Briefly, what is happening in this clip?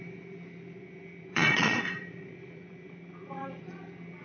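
A steady hum runs throughout.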